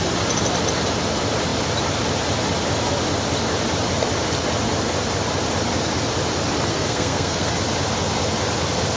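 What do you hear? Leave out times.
Railway sounds.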